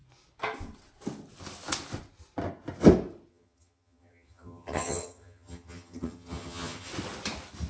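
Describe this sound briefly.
Plastic packaging and bubble wrap rustling and crinkling as parts are handled inside a cardboard box, in irregular bursts.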